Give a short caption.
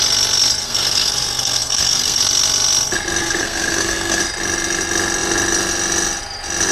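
Milling machine running an end mill into the fins of a metal heat sink: steady motor and spindle noise.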